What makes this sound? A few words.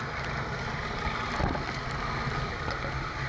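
waterfall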